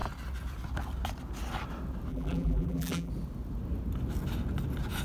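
Hands handling strips of Tamiya masking tape and pressing them onto a card model roof: small rustles and a few sharp ticks, the clearest about halfway through and just before the end.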